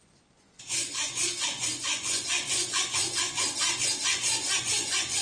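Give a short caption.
Hacksaw cutting through a Japanese natural whetstone (Okudo suita).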